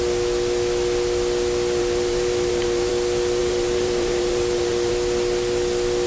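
A steady hum of two constant tones, one slightly higher than the other, holding unchanged in pitch and level.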